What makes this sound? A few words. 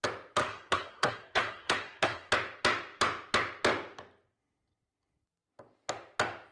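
hammer and chisel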